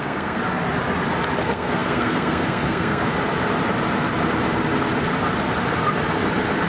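Steady engine and road noise inside the cabin of a 2004 Ford Excursion cruising on the highway at about 55 mph, the engine turning near 1750 rpm.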